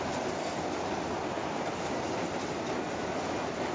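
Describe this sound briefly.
Keihan Electric Railway train passing close by, its wheels rolling on the rails in a loud, steady rumble.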